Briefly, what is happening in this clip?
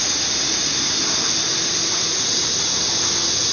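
Steady outdoor ambience.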